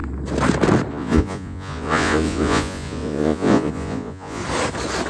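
Rustling of a fleece jacket and shuffling footsteps as a person moves up close and sits down on a wooden platform edge, with one sharp knock about a second in.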